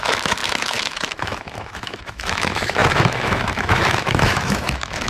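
Foil cookie-package wrapper crinkling and crackling as it is handled and pulled at with one hand to tear it open, heavier and louder through the second half.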